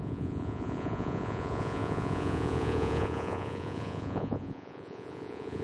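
Late-model Ford Mustang's engine and exhaust running low and steady as the car rolls slowly past close by and pulls away, fading briefly about five seconds in.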